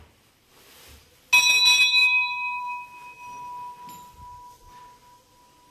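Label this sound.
bell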